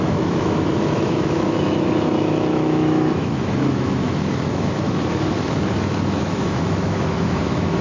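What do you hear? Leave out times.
A steady stream of motorcycles passing on the interstate below, a continuous din of engines and tyres in which single bikes' engine notes swell and fade.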